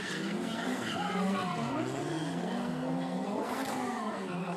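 Small hatchback's engine revving hard, its pitch rising and falling again and again, while it spins donuts on concrete with its tyres skidding and squealing.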